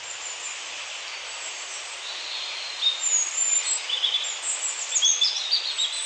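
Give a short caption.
Birds chirping over a steady background hiss.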